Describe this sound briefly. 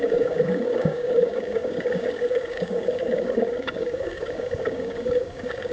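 Muffled underwater sound picked up by a Rollei camera filming below the surface.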